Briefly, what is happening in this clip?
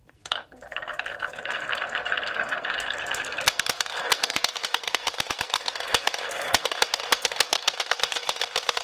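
Dozens of glass marbles rolling down a wavy wooden marble-run track and clattering into a heap between wooden blocks: a dense, rapid rattle of clicks on glass and wood.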